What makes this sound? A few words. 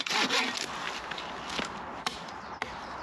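saw and hatchet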